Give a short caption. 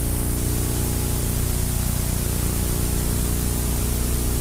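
Low-level steady hum with hiss and nothing else happening: background noise of an old recording.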